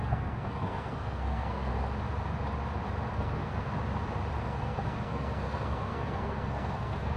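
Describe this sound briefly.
Shantui crawler bulldozer's diesel engine running steadily under load as the dozer pushes a blade full of soil.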